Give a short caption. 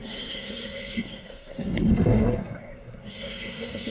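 Scuba diver breathing underwater through a regulator, alternating a hissing inhale through the demand valve with a bubbling rush of exhaled air.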